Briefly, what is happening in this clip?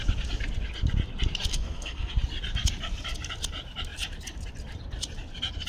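Shiba Inu panting in quick, rhythmic breaths, in several spells, over a steady low rumble.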